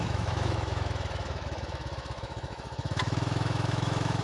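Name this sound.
motorcycle engine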